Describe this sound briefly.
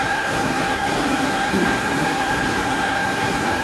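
Electric motor and propeller of a Firebird Delta Ray RC plane heard from a camera on board: a steady whine that shifts in pitch as the throttle changes, over wind rushing past the microphone.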